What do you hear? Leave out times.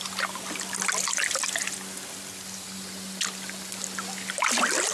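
Kayak paddle strokes in calm water.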